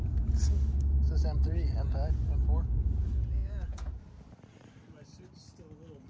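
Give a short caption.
Steady low drone of a BMW's engine and tyres heard inside the cabin while it is driven on a race track.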